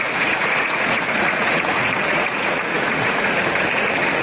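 A small audience applauding, many hands clapping at a steady level.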